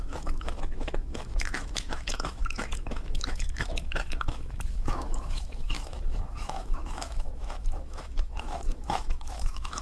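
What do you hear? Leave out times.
Close-miked biting and chewing of a frozen, matcha-coated chunk of ice: dense, irregular crunching and crackling as the ice breaks between the teeth.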